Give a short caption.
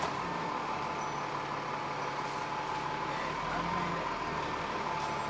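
Dennis Trident double-decker bus with a three-speed Voith gearbox, heard from inside on the upper deck while under way: engine and transmission running with a steady whine over road noise.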